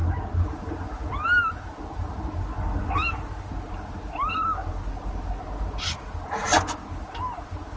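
Newborn kittens mewing: about four short, high-pitched squeaks that rise and fall, a second or so apart. A brief rustle comes a little after the middle.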